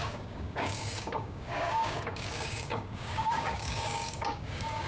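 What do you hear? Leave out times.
Ratchet wrench clicking in repeated short strokes as the 1.8L QG18DE engine is turned over by hand. This is done to check that the freshly set timing is right and the valves do not hit.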